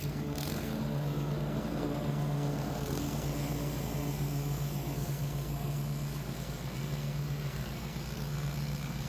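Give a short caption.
Ariens Ikon Envy zero-turn mower engine running steadily at mowing speed, with a low drone that wavers slightly.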